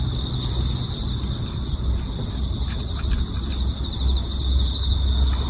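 Chorus of crickets: a steady, high-pitched trill with a fine pulsing texture, over a low steady rumble.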